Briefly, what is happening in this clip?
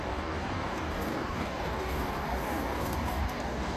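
Steady outdoor background noise: a low rumble under an even hiss, with a few faint clicks.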